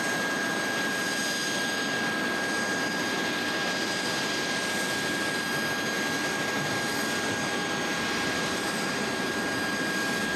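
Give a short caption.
Boeing 747-400 freighter's jet engines at taxi idle: a steady rush of engine noise with a thin whine held on one pitch.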